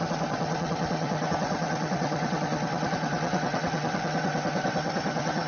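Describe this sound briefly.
Homemade piston air compressor running steadily: a washing machine motor driving the belt-driven compressor pump, with a fast, even pumping rhythm.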